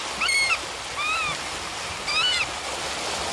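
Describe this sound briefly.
Variable oystercatchers peeping.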